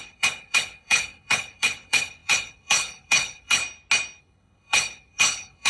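Blacksmith's hammer striking iron on an anvil, forging a miniature horseshoe: about three blows a second, each with a clear metallic ring, with a short pause about four and a half seconds in before the hammering resumes.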